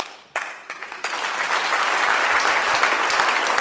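Audience applause: a few scattered claps, then in about a second the whole room joins in steady clapping.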